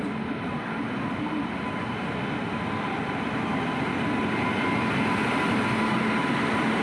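Indian Railways passenger train pulling into a station platform: the electric locomotive and then the coaches roll past with a steady rumble of wheels on rails that grows a little louder as the coaches draw level.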